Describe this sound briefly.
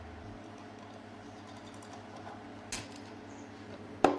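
Metal parts and tools clinking, clicking and rattling as they are handled, in bursts, over a steady low hum.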